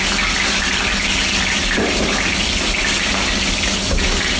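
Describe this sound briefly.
Fish sizzling in a frying pan with a few clinks of a utensil.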